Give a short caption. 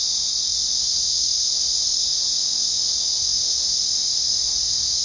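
Blackish cicada (Cryptotympana atrata) singing: one continuous high, hissing buzz.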